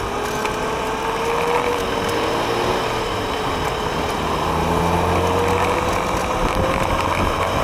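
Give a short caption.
Electric scooter's motor whine, rising in pitch as it speeds up, holding steady at cruising speed.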